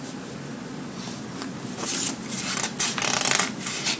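A paper instruction manual being handled and flipped open, with a few short rustles of paper and small clicks.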